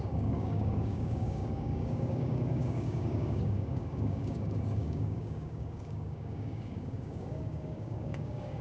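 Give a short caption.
The Cummins ISL9 inline-six diesel of a 2009 NABI 40-SFW transit bus, heard from on board, running, with its ZF Ecomat six-speed automatic whining in rising and falling pitches as the bus gets under way.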